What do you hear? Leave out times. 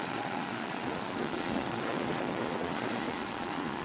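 Heavy diesel machinery running steadily at work.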